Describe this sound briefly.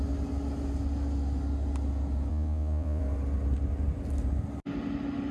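Wise boat-yard travel hoist running steadily as it drives along carrying a yacht in its slings, a steady engine hum over a low rumble.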